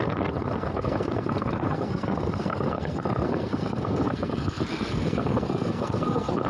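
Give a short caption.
Motorcycle being ridden along at a steady pace, its engine running under a heavy rush of wind on the microphone.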